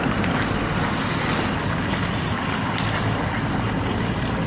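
Steady rushing wind on the microphone over water sloshing around people wading waist-deep in a pond, with faint scattered small splashes.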